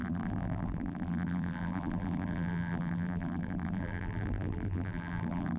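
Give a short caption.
Motorbike engine running under way.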